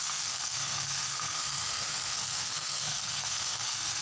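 Oil sizzling steadily in a kadhai on full flame as handfuls of freshly washed, chopped fenugreek and spinach leaves are dropped onto frying potatoes. The greens hold a lot of water.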